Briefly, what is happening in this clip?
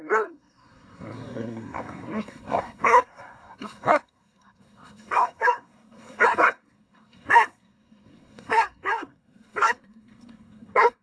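A dog barking repeatedly in short, fairly high barks, about fifteen of them at irregular intervals, some with a quick rise and fall in pitch.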